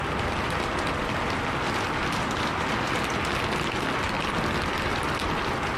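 Light rain falling: a soft, steady hiss with many small scattered drop ticks.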